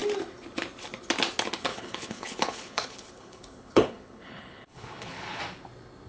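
Seasoning shaker shaken over a bowl of raw rabbit meat, with a wooden spoon among the pieces: a run of irregular quick clicks and taps, then one sharp knock about four seconds in, followed by soft handling noise.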